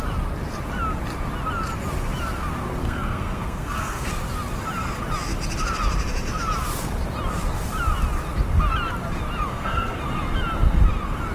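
A flock of birds calling, many short, hooked calls repeating and overlapping, over a steady low rumble that grows louder near the end.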